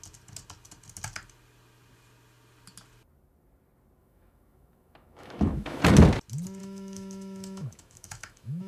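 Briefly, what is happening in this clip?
A smartphone vibrating on a hard desk.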